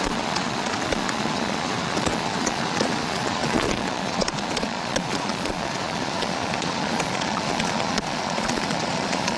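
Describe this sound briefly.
Steady rain falling, with many sharp, irregular clicks of drops striking close to the microphone.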